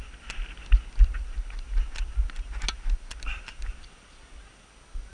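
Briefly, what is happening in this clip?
A tennis rally heard through a head-mounted action camera: thumping from the player's running steps and head movement, with sharp racket-on-ball hits.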